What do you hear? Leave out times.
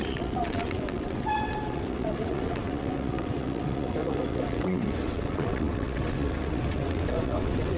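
Passenger train running, heard from an open window on board.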